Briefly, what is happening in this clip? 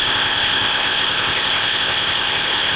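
Steady hiss of a robotic duct-coating sprayer's nozzle atomizing encapsulant onto fiberglass duct board, with a faint steady whine mixed in.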